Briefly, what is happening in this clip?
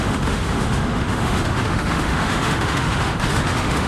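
A Sri Lanka Railways M8 diesel-electric train running at speed.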